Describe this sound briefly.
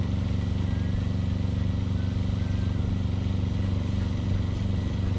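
An engine running steadily at a constant speed.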